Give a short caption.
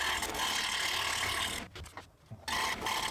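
Scroll saw with a number two blade running and cutting through hardboard. The sound stops short and starts again about a dozen times.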